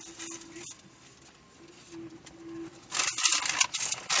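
Brown paper takeout bag rustling and crinkling in irregular bursts as it is handled, starting about three seconds in after a quieter stretch.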